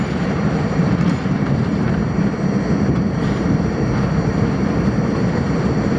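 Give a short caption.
R42 subway train running at speed, heard from inside the front car: a loud, steady rumble of wheels on rail and running gear, with a steady hum and thin high whines over it.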